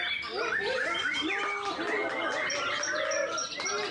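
Several white-rumped shamas singing at once: loud, varied whistles and quick phrases overlapping, with a run of short high pips in the last second.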